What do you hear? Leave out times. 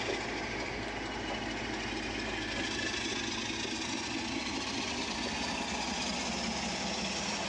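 British Rail Class 47 diesel-electric locomotive's Sulzer 12LDA28 twin-bank engine working under power as it pulls a train away, growing gradually louder as it comes nearer and passes.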